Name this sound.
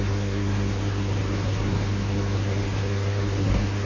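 mains hum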